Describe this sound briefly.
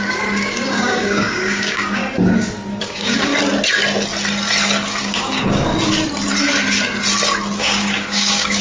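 Water sloshing and splashing in a metal pot as a drink is poured and stirred with a spoon, with occasional sharp clinks of metal, over a steady low hum.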